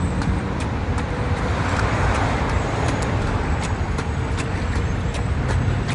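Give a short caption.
Steady low rumble of road traffic along a city street.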